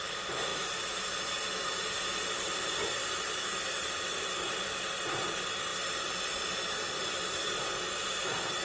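Steady hiss of steam from a steam locomotive standing under steam, with several faint steady tones running through it.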